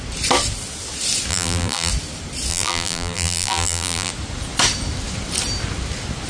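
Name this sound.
chopping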